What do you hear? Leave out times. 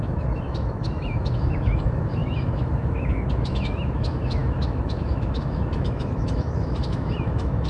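Small birds chirping and twittering in frequent short calls throughout, over a steady low background rumble.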